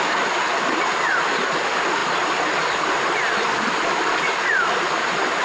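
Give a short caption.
Steady rushing of a flowing stream.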